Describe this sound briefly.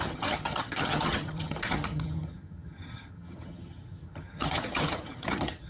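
Crinkling and crackling of a foil-lined plastic snack bag as a hand rummages inside it for puffs.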